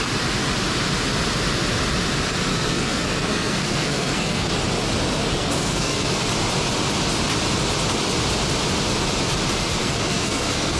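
Steady, loud rushing of water flowing from a dam.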